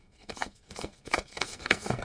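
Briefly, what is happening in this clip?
Tarot cards being shuffled and dealt out by hand: an irregular run of quick papery card flicks and slaps.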